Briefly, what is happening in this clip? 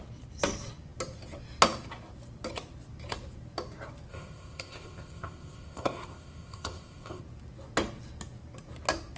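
A plastic spatula scraping and knocking against the inside of a stainless steel saucepan as a thick pounded yam dough is scraped down and turned. The strokes are irregular.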